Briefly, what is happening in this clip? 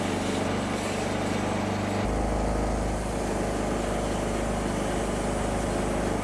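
Portable bandsaw mill's small gasoline engine running steadily under load while the band blade cuts through a birch log.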